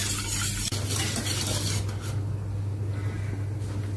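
Wire whisk stirring a milk and starch mixture in a stainless steel pot: a faint swishing with a light tap about a second in, dying away after about two seconds, over a steady low hum.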